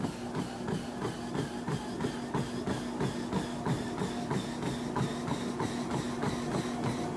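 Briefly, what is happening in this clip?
Treadmill speeding up under a runner.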